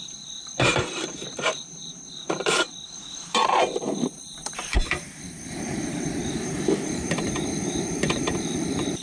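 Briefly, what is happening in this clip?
Insects trilling steadily on several high pitches.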